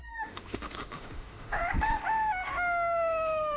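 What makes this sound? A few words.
rooster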